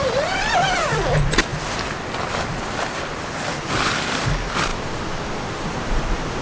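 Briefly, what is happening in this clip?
Camping gear being handled and carried on grass.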